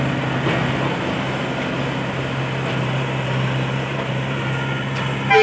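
Excavator's diesel engine running steadily with traffic noise, and a vehicle horn starting to sound near the end.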